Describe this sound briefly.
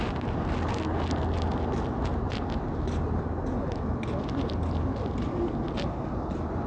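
Scattered small clicks and rustles from close handling over a steady low background hum.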